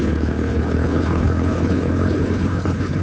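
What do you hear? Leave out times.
Motorcycle engine running steadily while being ridden, a low even drone with a rushing haze of road noise over it.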